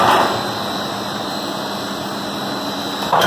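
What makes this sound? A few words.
machine motor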